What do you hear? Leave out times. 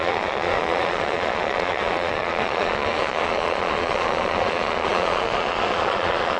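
South African Railways class NGG16 Garratt steam locomotive working a freight train, with the wagons rattling over the rail joints.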